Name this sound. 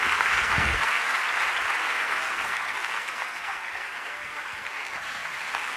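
applause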